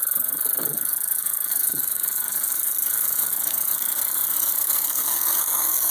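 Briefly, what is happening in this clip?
HO scale model train running on the layout's track.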